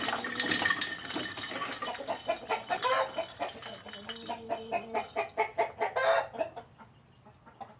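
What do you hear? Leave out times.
A gamecock running in a spinning wire-mesh exercise wheel: rapid rattling and clicking of the wheel and its mesh, with the rooster clucking.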